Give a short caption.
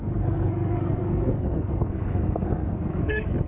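Motorcycle engine running steadily as the bike rides along, heard from the rider's seat.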